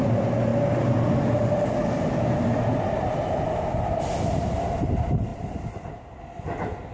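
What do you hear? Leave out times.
Commuter train set 6057F, fitted with trial permanent-magnet synchronous traction motors, accelerating away from a station platform: the motors and their inverter give a whine of several tones that rises steadily in pitch, over wheel and rail noise.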